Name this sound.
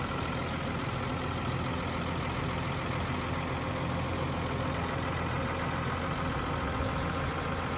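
tractor engine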